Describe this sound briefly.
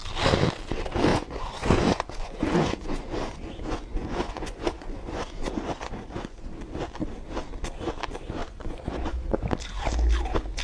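Close-miked biting and chewing of pressed shaved ice flecked with rose petals: steady crisp crunching and crackling.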